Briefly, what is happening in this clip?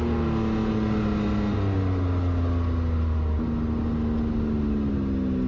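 Turbocharged side-by-side UTV engine heard from onboard while driving: it holds steady revs, eases off with a slowly falling pitch, holds again.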